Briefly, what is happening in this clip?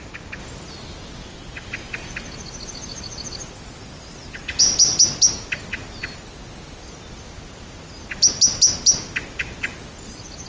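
A songbird singing in short bursts, each a rapid run of high notes: four phrases.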